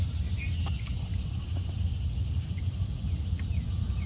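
Outdoor waterside ambience: insects chirring steadily in a fine rapid trill, with a few faint bird chirps, over a low steady rumble.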